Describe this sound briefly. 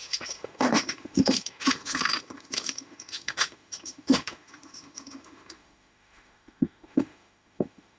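A steel bearing puller being handled and set up: metal jaws, bolts and forcing screw clinking and clacking against each other and the work surface.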